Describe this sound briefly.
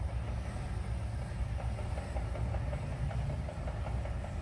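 Mirage volcano attraction erupting: a loud, steady deep rumble with the rush and crackle of gas fireballs.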